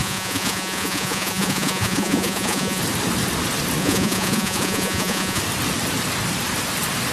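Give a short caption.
Steady rain falling.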